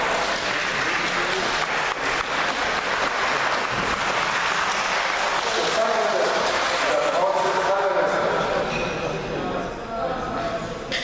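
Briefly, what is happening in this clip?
A hall audience applauding, with people's voices calling out over the clapping.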